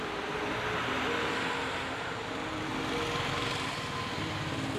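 Steady street traffic: motor vehicle engines running and passing, with held engine tones that shift in pitch now and then.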